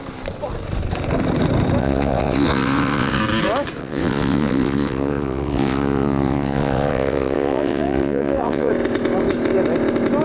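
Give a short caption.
Dirt bike engines running and revving on a trail, their pitch rising and falling with the throttle.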